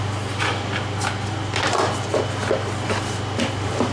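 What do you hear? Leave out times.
Plastic lids pressed and snapped onto plastic food containers, and the containers set down and stacked on a countertop: a scattered series of short plastic clicks and knocks.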